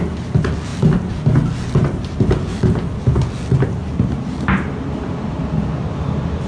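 Footsteps going down stairs, hard steps about one a second, stopping about four seconds in, followed by a short squeak.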